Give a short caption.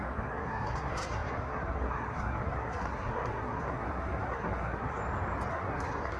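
Steady outdoor rushing background noise with a few faint, brief high bird calls scattered through it.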